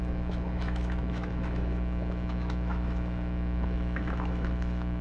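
A steady electrical mains hum, with faint scattered clicks and rustles from trading cards being handled and slid into a plastic binder sleeve page.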